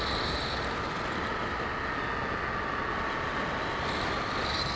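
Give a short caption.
Motor and propeller of an RC model aircraft whining, with wind rushing past the onboard camera.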